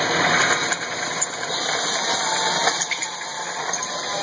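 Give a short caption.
Clausing 15 drill press running, its twist drill cutting through a metal strut channel guided by a drill-jig bushing.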